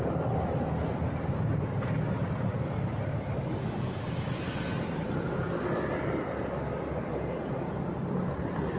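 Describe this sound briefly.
Motorcycle on the move: its engine running steadily under continuous wind and road noise.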